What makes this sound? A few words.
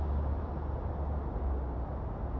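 boat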